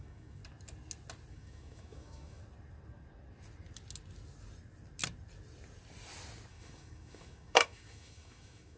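Scattered metallic clicks and clinks of a Torx T30 bit socket working a screw loose on the engine block. The loudest is a sharp, briefly ringing clink near the end, and a short soft hiss comes a little after the middle.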